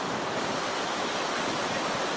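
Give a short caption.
Fast mountain river rushing over rapids, a steady whitewater noise.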